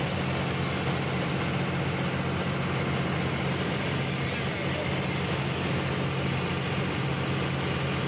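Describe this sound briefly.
The diesel engine of a 2006-model combine harvester running steadily at a constant speed, heard from the driver's seat. It is broken by three brief dropouts.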